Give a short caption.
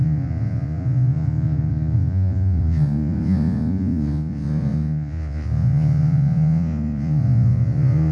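Off-road trial buggy's engine working under load as the buggy crawls up a rocky slope.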